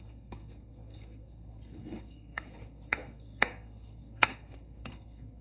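Wooden spoon pressing fried rice firmly down into a ceramic dish, with a few sharp knocks of the spoon against the dish, the loudest about three and a half and four and a half seconds in.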